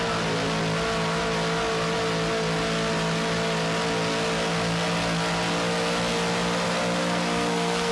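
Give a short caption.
Chevrolet pickup truck's engine held at high revs under full throttle while dragging a truck-pulling sled, a loud steady drone.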